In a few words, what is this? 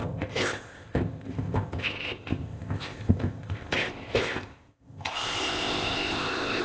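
drill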